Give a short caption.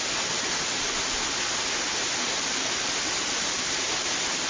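Small waterfall with two streams falling down a rock face into a shallow pool, a steady hiss of splashing water.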